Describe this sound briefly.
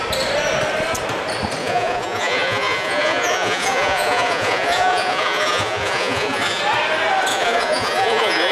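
Gymnasium crowd chatter with a basketball being dribbled on the hardwood court, the bounces heard as scattered knocks.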